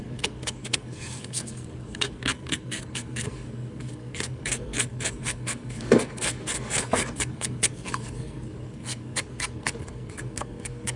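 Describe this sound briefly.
Black Sharpie permanent marker scratching and dabbing along the cut edge of a cardboard cutout: clusters of quick, short scratchy strokes with brief pauses between them.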